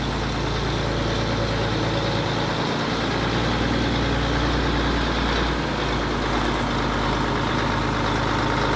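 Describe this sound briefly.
Mack Cruiseliner cab-over semi tractor's diesel engine running, growing steadily louder as the truck approaches.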